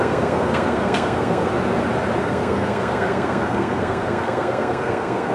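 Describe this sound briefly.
Vietnam Railways D19E diesel-electric locomotive running at idle, a loud steady engine and cooling-fan noise that grows slowly fainter.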